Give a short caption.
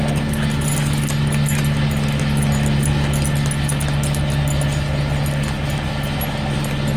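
Dog digging in soil, its paws scratching at the earth in quick light scrapes, over a steady low hum.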